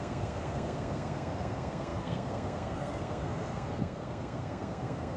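Ocean surf breaking: a steady, even rushing noise of waves crashing on the reef, dipping slightly about four seconds in.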